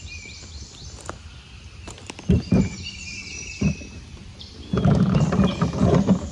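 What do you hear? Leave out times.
Small birds chirping over a quiet wooded creek.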